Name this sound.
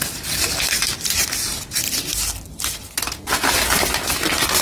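paper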